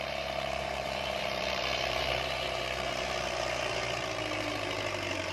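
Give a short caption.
5911 tractor's diesel engine running steadily under load, hauling a loaded sand trolley through loose sand.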